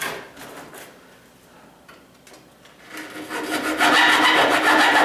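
Hacksaw blade sawing through a nail hidden in the gap under a strip of wooden trim, a steady rasping that starts about three seconds in, after a single knock near the start.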